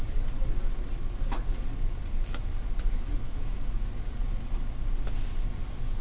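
Steady low background rumble with a few faint clicks scattered through it.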